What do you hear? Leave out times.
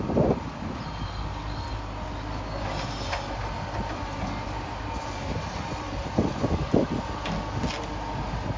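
Compact tractor with a front loader running as it drives by close, its engine hum growing louder as it nears.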